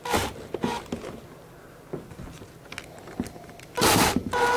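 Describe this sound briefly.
A few light handling clicks and scrapes.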